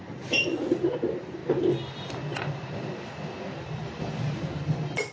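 Handling noise as a motorcycle wheel hub and a chisel are moved on a concrete floor: a sharp click, then a few dull knocks and scrapes over the next second, and another click near the end, over a steady low hum.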